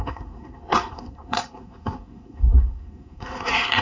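A DVD case being handled: a sharp click about a second in, a second click half a second later, a low thud, then a brief rustle near the end.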